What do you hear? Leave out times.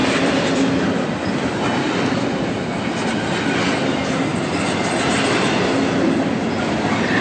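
CSX double-stack intermodal freight train's well cars rolling past at trackside: a steady rumble and clatter of steel wheels over the rails.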